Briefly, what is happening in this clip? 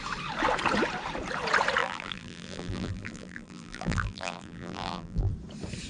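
Water sloshing and splashing beside a kayak, with a few dull knocks.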